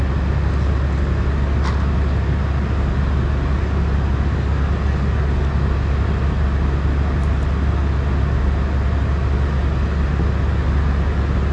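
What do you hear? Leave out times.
A steady low hum that stays constant throughout, with a few faint sharp clicks from handling small parts at a workbench.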